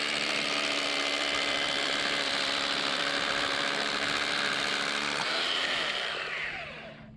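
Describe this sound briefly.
Electric drill boring holes in concrete.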